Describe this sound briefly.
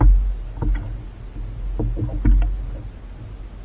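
Water slapping and sloshing against the hull of a Perception Pilot 12.0 kayak at sea.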